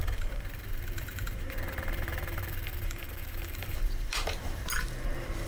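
Faber-Castell Albrecht Dürer watercolour pencil scratching across paper in hatching strokes. A sharp click comes about four seconds in, and a fainter one half a second later.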